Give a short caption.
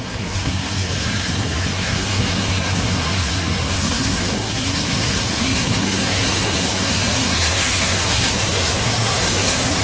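Union Pacific GE diesel-electric locomotives leading a freight train passing close by, their engines running with a steady low drone.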